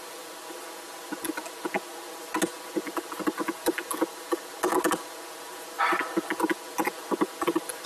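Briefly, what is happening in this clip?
Computer keyboard typing: irregular runs of sharp keystroke clicks separated by short pauses.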